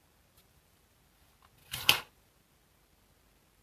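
A USB plug being pulled out of a power bank's USB socket: one short scraping click about two seconds in, with near silence around it.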